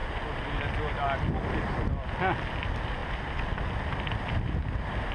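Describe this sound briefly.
Wind buffeting a bike-mounted action camera's microphone while cycling along a path, with a steady low rumble that swells and eases.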